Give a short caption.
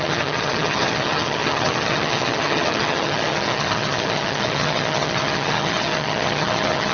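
Ford Model T four-cylinder side-valve engine on its first start-up.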